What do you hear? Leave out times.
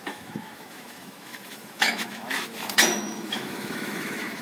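Irregular knocks and clatter of metal parts being handled and fitted on a motorcycle's metal luggage rack.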